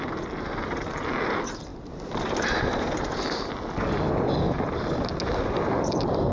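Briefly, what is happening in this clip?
Downhill mountain bike ridden fast over a dirt trail, recorded by the rider's action camera: tyres rolling over dirt and loose rock and the bike rattling over bumps, with wind rushing over the microphone.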